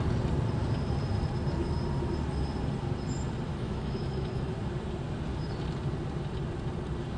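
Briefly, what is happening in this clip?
A 1977 Plymouth Fury's engine idling steadily while the car stands in a traffic queue.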